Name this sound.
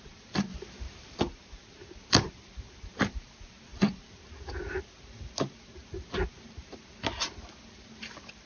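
slime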